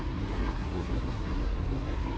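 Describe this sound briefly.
A train rolling steadily past, loud and continuous, with its wheels clicking over the rail joints.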